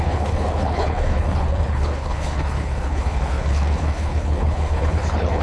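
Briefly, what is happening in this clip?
Heavy diesel earthmoving machinery running steadily, a deep engine rumble with a few faint knocks.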